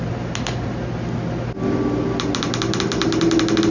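TV remote control buttons clicking twice, then a rapid even run of about fifteen sharp clicks, some ten a second, over a steady low hum.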